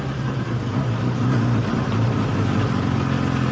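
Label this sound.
vehicle engine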